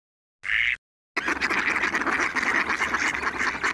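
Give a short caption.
Mallard quacking, played as a lure for hunting mallards.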